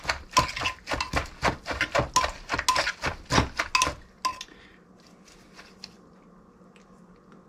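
Wooden pestle and metal spoon knocking and scraping in a mortar as green papaya salad is pounded and tossed, about three strokes a second with a light clink on some. The strokes stop about four seconds in, leaving a faint room hum.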